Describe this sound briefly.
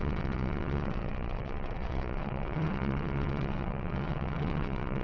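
Steady road noise of a vehicle on the move: engine and tyre noise, with a low engine drone that swells and fades several times.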